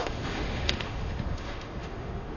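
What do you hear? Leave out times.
Handling noise of fishing gear being moved and set down on paving stones: scattered clicks and knocks.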